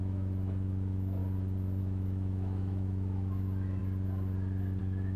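Steady low electrical hum with a buzz, mains hum from the church sound system while the microphone is open and nobody is speaking.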